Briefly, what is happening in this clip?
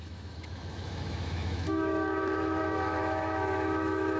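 Freight locomotive's air horn sounding the grade-crossing signal: two long blasts, a short one.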